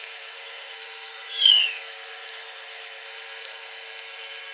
Utena, Lithuania, traffic as electromagnetic field
electromagnetic antenna near the street. cars passing by...